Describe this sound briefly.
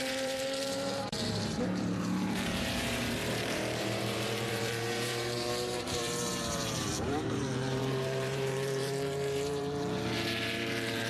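Several race car engines running hard around the circuit at once, their notes rising and falling in pitch as they accelerate and change speed.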